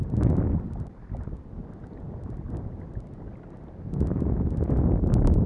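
Wind buffeting the microphone, a low rumble that surges briefly just after the start and again from about four seconds in.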